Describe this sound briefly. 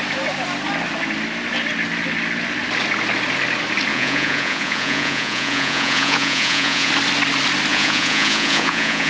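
A van's engine running as it drives through fast muddy floodwater flowing over a gravel road, its pitch shifting up and down, under a steady loud rush of water and splashing around the wheels.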